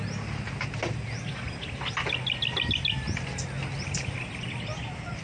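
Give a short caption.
Wild birds chirping and calling.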